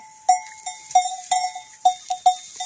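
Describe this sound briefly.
Metal bells hung on a flock of sheep clanking as the animals move and graze: short single-pitched strikes in quick irregular clusters.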